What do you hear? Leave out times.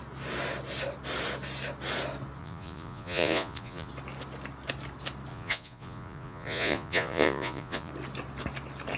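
Close-up slurping of noodles out of pork back-bone stew.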